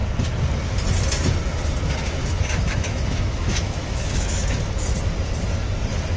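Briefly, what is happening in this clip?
Empty freight gondola wagons rolling past close by: a steady low rumble of steel wheels on rail, with scattered clanks and clicks from the wheels and bogies.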